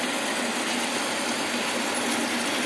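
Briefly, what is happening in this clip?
Heavy engine lathe running under load, boring out the centre of a large toothed wheel: a steady mechanical running noise with a low hum throughout.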